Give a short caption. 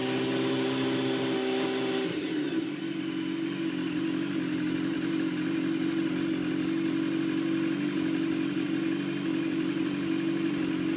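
BMW S1000RR inline-four engine idling just after a cold start.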